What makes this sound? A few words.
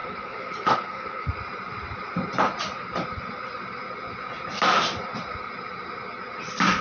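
knife cutting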